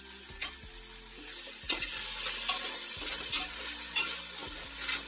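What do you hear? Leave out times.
Chopped vegetables sizzling in hot oil in a large aluminium pot while a metal spoon stirs them, with irregular clicks and scrapes of the spoon against the pot.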